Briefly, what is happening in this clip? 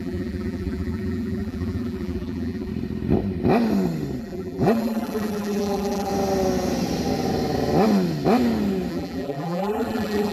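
Sport bike engine idling at a drag strip start line and revved in a few short blips.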